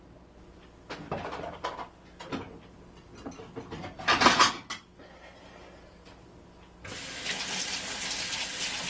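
A few knocks and clatters of kitchen things, loudest about four and a half seconds in, then a kitchen tap turned on about seven seconds in and running steadily.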